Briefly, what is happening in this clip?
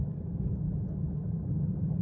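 A car being driven, with a steady low rumble of road and engine noise.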